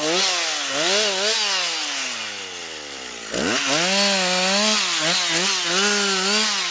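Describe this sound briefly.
Husqvarna 357 XP two-stroke chainsaw revving up and down in short bursts as it cuts branches off a felled tree.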